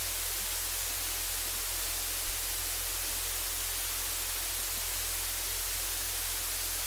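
Loud, steady static hiss over a low, constant hum from the live cam's audio feed, unchanging throughout.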